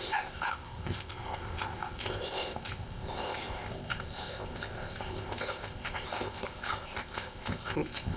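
Close-up eating sounds: chewing with many small wet mouth clicks and a few brief slurps.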